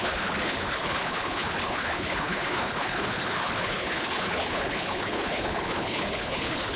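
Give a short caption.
Cab of a Mount Washington Cog Railway steam locomotive on the move: a steady, dense rushing noise, loud enough to overload the recording throughout.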